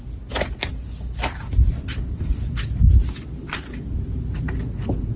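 Hands squishing, stretching and folding a thick, fluffy cloud dough slime, giving a run of soft crackles and small pops. A single dull low thump about two and a half seconds in is the loudest sound.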